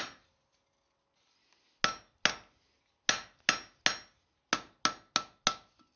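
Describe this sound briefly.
Blacksmith's hand hammer striking a red-hot steel coat-hook blank on an anvil. The sharp, briefly ringing blows come in quick runs of a few at a time, with short pauses between runs and a longer pause about half way.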